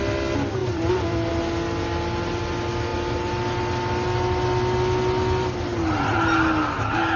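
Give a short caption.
Porsche 997 GT3's naturally aspirated flat-six at full throttle, heard from inside the cabin.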